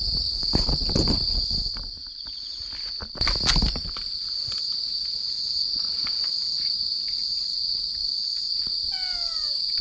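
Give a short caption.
Steady chorus of singing insects such as crickets, a constant high-pitched trill.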